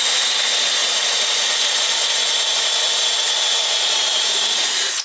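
Craftsman V20 cordless drill boring a hole through a heavy-duty steel fence post bracket, running at a steady speed with a steady whine, then stopping suddenly near the end.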